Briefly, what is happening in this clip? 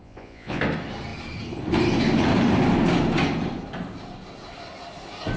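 ShchLZ passenger lift's automatic sliding doors opening.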